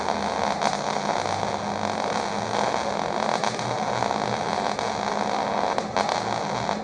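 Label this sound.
welder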